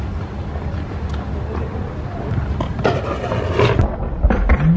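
BMX bike rolling on paving stones with a low tyre rumble, broken by sharp knocks from the bike about three seconds in and a cluster of them near the end as it is hopped off the ground for a trick.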